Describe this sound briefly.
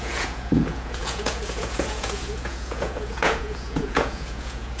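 Cardboard trading-card boxes and foil card packs being handled: crinkling foil wrappers and scattered clicks and knocks of cardboard.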